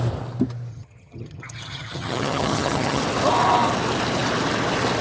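Hot tub jets churning the water, a steady rushing wash with a low pump hum under it. About a second in the sound drops almost away, and the rushing water comes back at about two seconds.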